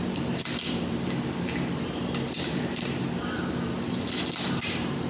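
Crab shell cracking and snapping as it is pulled apart by hand, a few sharp cracks spread out, then a quick run of three a little over three and a half seconds in.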